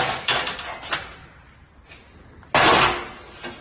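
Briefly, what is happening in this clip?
Cordless drill boring spot-weld holes through a small piece of sheet steel in about four short bursts, with near quiet between.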